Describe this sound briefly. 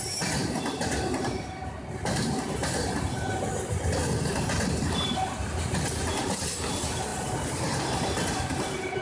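Freight train of enclosed autorack cars passing close at speed: a loud, continuous rumble and clatter of steel wheels on rail, with short high-pitched wheel squeals coming and going.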